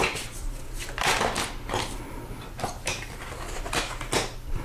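Tarot cards being drawn from a hand-held deck and laid down on a wooden table: a series of short, sharp papery clicks and slides, about eight in all.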